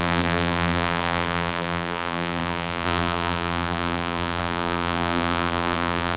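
Ocean surf washing against a rocky shoreline, a steady rush of water.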